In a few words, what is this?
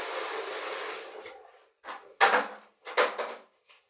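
running water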